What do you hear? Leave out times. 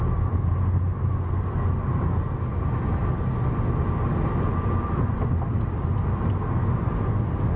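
Steady road and tyre noise inside a car cruising at highway speed.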